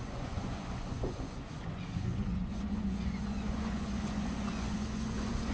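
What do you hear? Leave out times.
Suzuki outboard motor running at trolling speed over wind and water rushing past the hull.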